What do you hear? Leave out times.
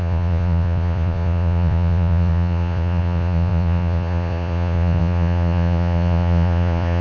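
Vietnam Railways D19E diesel-electric locomotive's engine running with a steady low hum as it pulls the passenger train slowly away.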